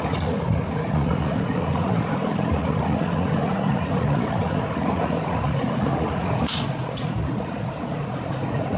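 Metal tools clinking on a brass compression union on an AC refrigerant line as it is tightened with adjustable wrenches, with one sharp click about two-thirds of the way through and fainter ticks. Under it runs a steady low mechanical hum.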